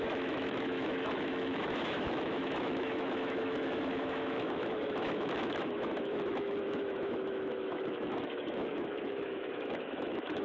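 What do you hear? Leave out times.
Jawa 350 type 639 two-stroke twin motorcycle engine running at a steady cruising speed, heard on board with loud wind rush over the microphone.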